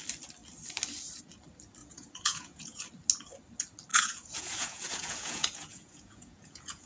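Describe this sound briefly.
Popcorn being chewed close to the microphone, with runs of crisp crunches and short pauses between mouthfuls. A plastic bag crinkles now and then as a hand reaches in for more.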